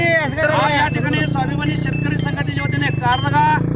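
A vehicle engine idling steadily underneath loud men's voices speaking over it.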